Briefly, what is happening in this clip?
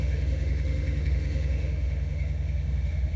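Ford F-100's big-block V8 idling steadily as it warms up after a cold start in 17-degree weather.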